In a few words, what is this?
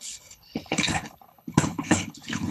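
wood scraper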